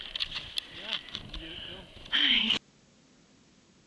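People's voices and laughter mixed with scattered sharp clicks and crackles. Near the end the sound cuts off suddenly to a faint steady hiss.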